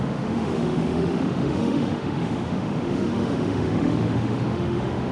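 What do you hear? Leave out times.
Steady road traffic and engine noise.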